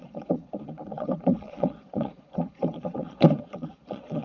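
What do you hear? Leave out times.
Kayak paddling on choppy water: the paddle blades dip and splash while small waves slap irregularly against the hull.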